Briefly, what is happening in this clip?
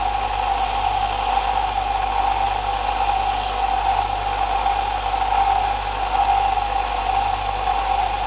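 Bench belt sander motor running steadily.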